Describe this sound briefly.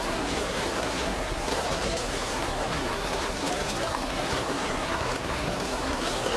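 Rapids of a shallow, rocky river: a steady rush of white water over boulders.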